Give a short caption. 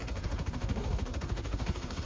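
Automatic gunfire in a film gunfight: rapid shots follow one another closely and run on without a break.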